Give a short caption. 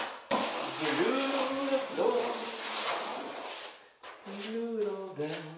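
Steel trowel scraping and spreading flooring adhesive over a plywood subfloor.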